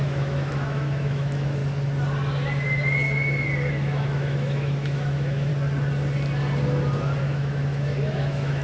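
A steady low hum throughout, with faint voices in the background. About two seconds in, a short high whistle-like tone is heard for about a second and a half.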